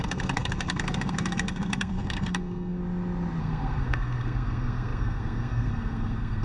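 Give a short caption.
Abarth 595 Turismo's tuned 1.4 turbo four-cylinder with an Akrapovic exhaust, running under way with its note rising and falling as it accelerates and eases off.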